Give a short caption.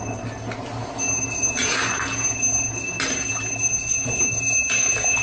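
Steel ladle stirring the rajma gravy in a steel kadai, knocking against the pan now and then.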